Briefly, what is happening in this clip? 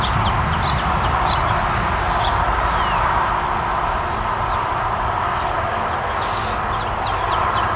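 Outdoor ambience: many small birds chirping with short, high notes over a steady rushing background and a low rumble.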